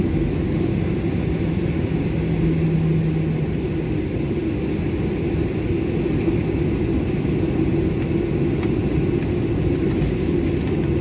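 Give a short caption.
Steady cabin noise inside a Boeing 737 MAX 9 taxiing, its CFM LEAP-1B engines at idle thrust: an even low rumble.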